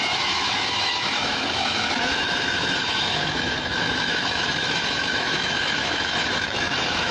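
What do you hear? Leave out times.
Small electric motor of a toy pottery wheel running steadily, spinning a lump of wet clay.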